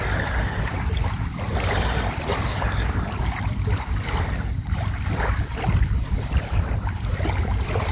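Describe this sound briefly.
Wind rumbling on a phone microphone.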